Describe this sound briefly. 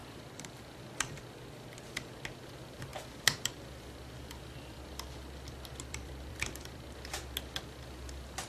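Irregular light clicks and taps of a metal hook against the plastic pegs of a rubber-band bracelet loom as bands are pulled up and looped onto the next peg, over a faint steady hiss.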